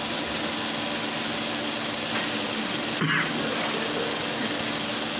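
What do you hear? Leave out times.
Belt sander running steadily while a straight razor's steel is ground edge-down against the belt over the contact wheel, thinning the edge until a foil burr forms.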